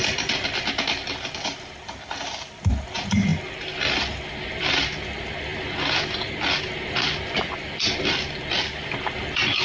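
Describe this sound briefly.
Close-up eating of pani puri.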